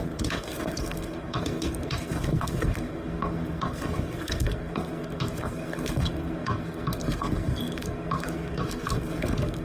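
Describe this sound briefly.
Wooden spoon stirring and tossing sauce-coated chicken wings in a stainless steel bowl.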